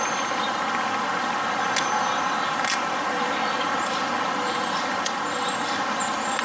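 Wild rabbit biting into a hard candy cane, giving four sharp cracks about two and a half, three and a quarter, five and six and a half seconds in, over a steady hiss. The cracks are hard enough to sound like breaking a tooth.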